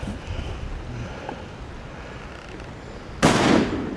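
A single loud rifle shot from a .270 Winchester hunting rifle about three and a half seconds in, fading over about half a second; before it only faint outdoor background.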